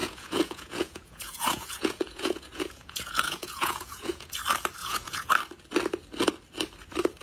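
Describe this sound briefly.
Chunks of hard clear ice being bitten and chewed: a continuous run of rapid, irregular crunches and cracks.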